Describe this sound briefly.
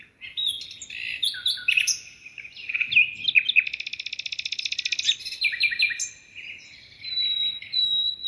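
A songbird singing on and on in chirps and long trills of rapidly repeated notes.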